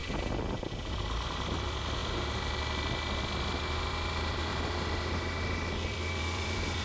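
An older John Deere tractor engine running steadily at about 1500 rpm, below the PTO mark on the tachometer, turning a PTO-driven grain auger.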